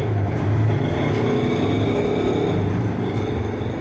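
Steady low background rumble with a faint, even high-pitched hum over it, from traffic or a running machine rather than from the sewing machine, which is still.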